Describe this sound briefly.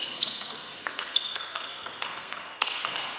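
Table tennis rallies: the ball clicking off bats and table in quick, irregular succession, with short high squeaks among the hits.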